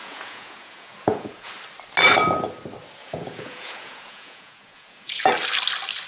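A glass bowl knocks and clinks a few times. About five seconds in, water starts pouring from a glass measuring cup into the bowl over wheat rice cake sticks, which are being soaked to soften them.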